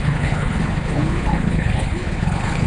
Yong'an St., Changhua City - soundwalk
walking in the street, Traditional market and the Bazaar, Zoom H4n+ Soundman OKM II
8 October 2013, ~13:00